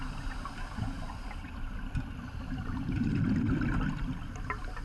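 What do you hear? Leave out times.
Scuba diver breathing through a regulator underwater.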